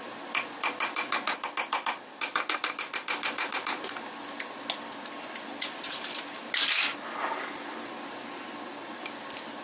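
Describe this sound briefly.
A plastic measuring spoon tapped rapidly against the rim of a glass mason jar to shake off sticky chocolate syrup.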